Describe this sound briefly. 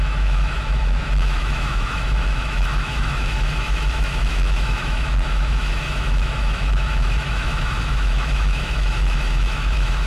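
Steady, loud wind rush and low rumble on an action camera's microphone as a vehicle travels at speed along an open road, with engine and road noise mixed underneath.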